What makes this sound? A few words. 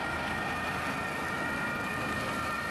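emergency vehicle siren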